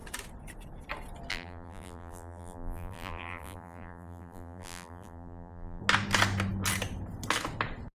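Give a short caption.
Plastic dipstick guide tube of a BMW M57 diesel being handled and pushed down into its bore in the block on its new O-ring: scattered small clicks, knocks and plastic rubbing.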